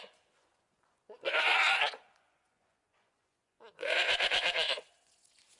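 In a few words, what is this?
goat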